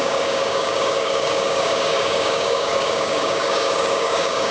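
Steady hum of stator production-line machinery running, with a constant mid-pitched tone over an even mechanical noise.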